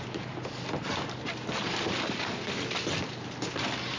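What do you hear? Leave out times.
Trash in a dumpster being rummaged with a long-handled tool: irregular rustling, crinkling and scraping of cardboard and plastic bags.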